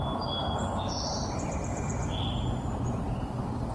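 Outdoor ambience: birds singing, with thin high whistled notes and chirps mostly in the first half, over a steady background noise.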